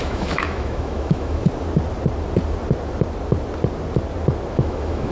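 A wooden stake being hammered into the ground to peg down a tarp corner: about a dozen short, low knocks, evenly spaced at about three a second, that stop a little before the end.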